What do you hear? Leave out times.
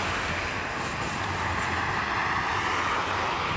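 Articulated low-floor electric tram running on street rails, with a steady rumble of wheels and body.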